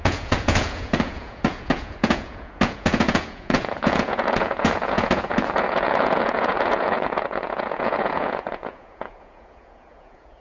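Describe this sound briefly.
Aerial fireworks bursting.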